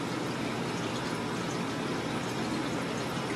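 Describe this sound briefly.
Water steadily trickling and pouring in a reef aquarium's circulation, an even running-water sound.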